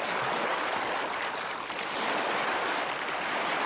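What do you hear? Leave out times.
Ocean surf.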